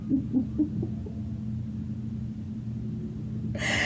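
A few short, stifled laughs about half a second in, over a low steady hum, then a sharp breath in near the end as the laugh breaks out.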